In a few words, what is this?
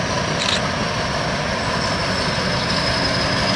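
diesel locomotive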